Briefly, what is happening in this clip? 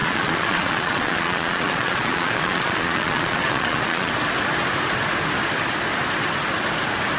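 Heavy rain falling steadily, splashing into rows of water-filled plastic buckets and tubs.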